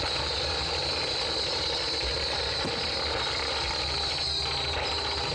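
Fireworks display: a dense, continuous barrage of bursts and crackling that run together into a steady din without a break.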